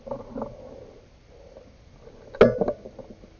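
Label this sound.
air rifle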